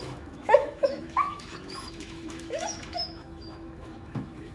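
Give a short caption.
A dog whining and yipping excitedly, with several short, loud barks.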